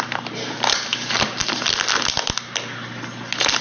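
Thin clear plastic bag crinkling and crackling as hands pull it off a block, in irregular sharp crackles.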